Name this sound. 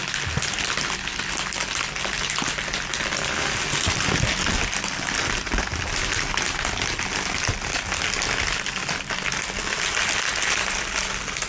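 plastic bag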